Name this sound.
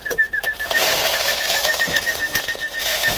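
whistle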